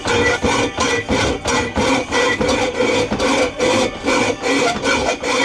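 Hand hacksaw cutting through a metal pipe clamped in a bench vise, in quick, even strokes of about three a second, with the pipe ringing under the blade. The sawing stops just before the end.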